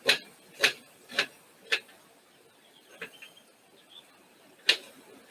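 Kitchen knife chopping an onion on a cutting board. Sharp knocks come about twice a second four times, then a pause with one faint knock, and two more near the end.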